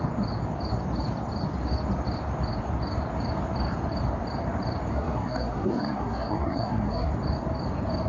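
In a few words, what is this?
insect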